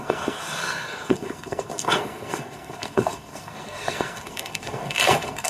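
Handling noise as a braided earphone cable is taken out of a zippered hard carrying case: faint rustling and small scattered knocks, with one sharper, louder sound near the end.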